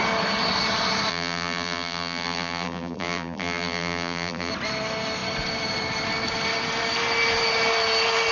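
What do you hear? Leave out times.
Toy-grade RC speedboat's electric motor whining at speed on a LiPo battery, over the hiss of the hull and spray through the water.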